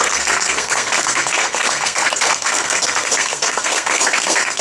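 Audience applauding, with one pair of hands clapping loudly close by.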